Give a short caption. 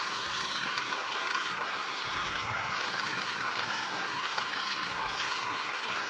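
Scroll saw running steadily, its reciprocating blade cutting fretwork through a wooden plate.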